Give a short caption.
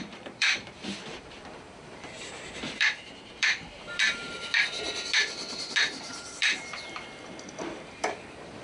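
Two wooden sticks struck together, giving sharp dry wooden clacks. There are two clacks early on.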